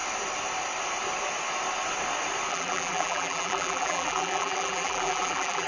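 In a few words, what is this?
stand mixer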